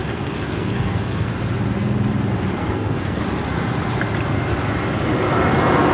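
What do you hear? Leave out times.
Wind on the microphone and small waves.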